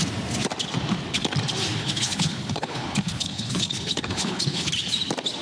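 Tennis serve followed by a baseline rally on an indoor hard court: sharp racquet-on-ball pops about a second apart over a steady crowd hubbub.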